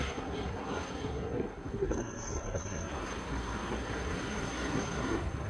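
Honda Wave 110 motorcycle's small single-cylinder four-stroke engine running at a steady cruise, heard from the rider's seat with wind buffeting the microphone.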